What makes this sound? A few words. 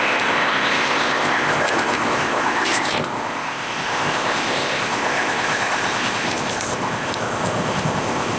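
water spray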